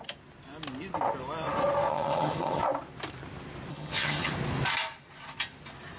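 Cordless impact wrench spinning the lug nuts off a race car's front wheel, running for a couple of seconds, followed by a few sharp metallic knocks as the wheel is worked loose.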